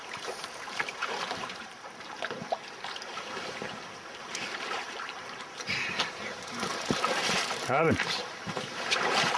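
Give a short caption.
River water running past the wading anglers, with scattered light clicks.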